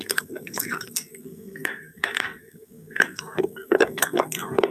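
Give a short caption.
Brittle baked clay pieces bitten and chewed close to a microphone: a rapid run of sharp crunches.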